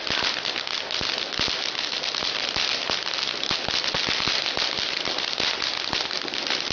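Ground firework fountains spraying sparks with a steady hiss, over a fast, irregular crackle of sharp pops.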